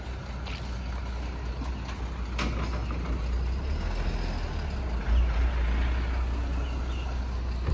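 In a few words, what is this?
truck engine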